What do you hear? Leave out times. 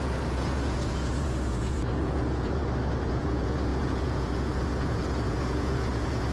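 Rice combine harvester running steadily: a loud, even engine drone with the reel and cutting gear working through the crop.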